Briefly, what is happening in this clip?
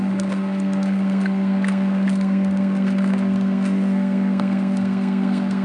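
A steady low electrical hum with fainter overtones, unchanging throughout, with a few faint scattered clicks over it.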